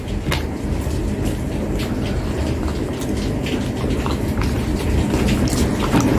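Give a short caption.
Close-miked eating sounds.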